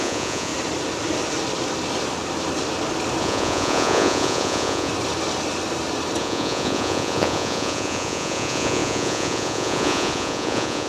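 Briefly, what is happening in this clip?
Liebherr R 980 demolition excavator breaking down a concrete building: continuous grinding, crunching and scraping of concrete and steel debris.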